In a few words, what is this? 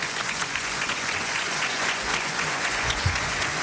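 applause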